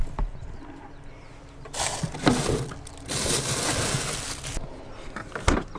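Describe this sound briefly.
Food being handled at a kitchen counter: plastic bags crinkling in two long stretches.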